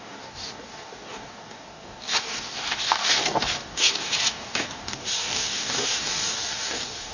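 Paper and cardstock rubbing and sliding across the work surface as the pieces are handled, with a few light taps. It starts about two seconds in, and a longer sweep comes near the end.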